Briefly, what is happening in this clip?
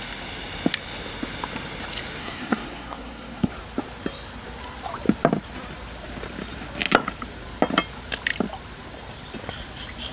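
A cleaver knocks on a wooden cutting board as a carrot is chopped into chunks.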